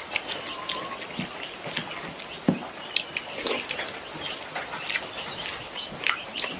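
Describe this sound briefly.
Two people eating rice and curry with their fingers off banana leaves. Many small, irregular wet clicks and smacks come from fingers mixing the rice and from chewing.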